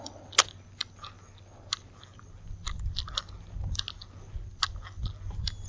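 Sharp, irregular clicks and crackles close to the microphone, the loudest about half a second in, with a low rumble joining about two and a half seconds in.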